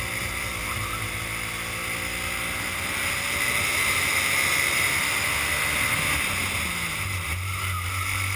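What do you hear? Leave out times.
Racing go-kart engine heard onboard, its pitch climbing steadily along the straights and dropping sharply when the driver lifts for corners.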